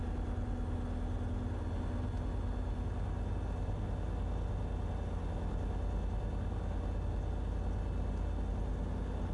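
Sling light aircraft's piston engine and propeller running steadily at low ground power, heard from inside the cockpit as a constant low drone.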